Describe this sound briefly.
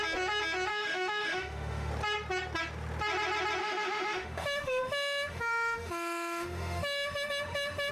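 A multi-tone vehicle horn playing a tune.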